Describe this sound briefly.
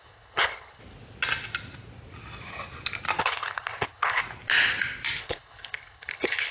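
Close-up handling of small plastic toy makeup cases: a pointed tool scraping and crumbling pressed eyeshadow out of a plastic palette, with scattered sharp plastic clicks and clacks.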